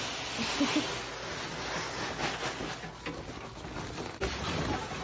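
Cracked corn pouring from a cloth sack into a large barrel: a steady rush of falling grain, with a single knock near the end.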